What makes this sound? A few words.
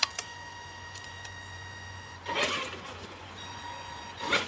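RC car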